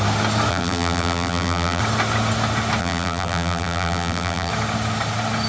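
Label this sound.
bulldozer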